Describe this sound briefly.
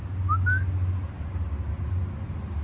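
A steady low rumble.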